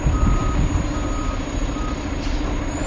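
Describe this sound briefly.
Heavy diesel concrete mixer trucks running, with a low steady rumble.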